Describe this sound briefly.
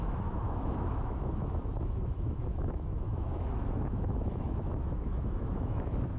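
Steady wind rush buffeting a microphone mounted on the outside of a moving van, over a constant low rumble of the van driving along the road.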